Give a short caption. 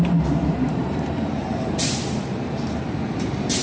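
City street traffic running with a steady low rumble.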